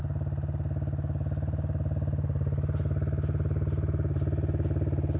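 Sport ATV engine idling steadily close by, its pitch holding level. A light, regular ticking joins about three seconds in.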